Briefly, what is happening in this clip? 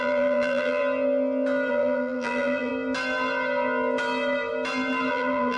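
The two largest of three electrically swung church bells ringing together, their clappers striking again and again in an uneven, overlapping rhythm over a steady hum of tones.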